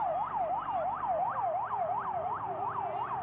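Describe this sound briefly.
Police van siren sounding a fast yelp.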